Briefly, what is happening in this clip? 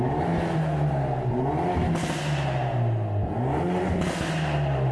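Hyundai Excel with a swapped-in Veloster N turbocharged 2.0-litre four-cylinder engine, revved repeatedly while stationary.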